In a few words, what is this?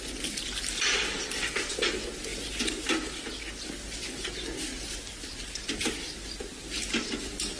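footsteps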